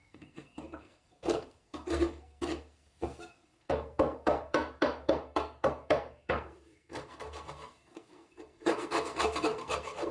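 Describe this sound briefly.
A flat steel scraper scraping thick rust off a steel knife blade in repeated strokes.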